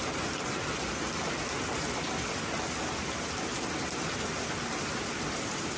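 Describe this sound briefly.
Steady rain falling, with a few scattered sharp ticks.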